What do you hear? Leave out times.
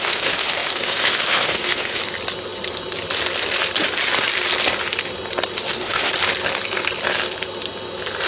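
Clear plastic wrappers on packets of compressed cellulose soldering-tip cleaning sponges crinkling in irregular bursts as they are handled and shuffled.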